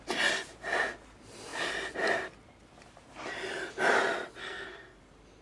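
A woman sobbing: a string of breathy sobs with short pauses between them.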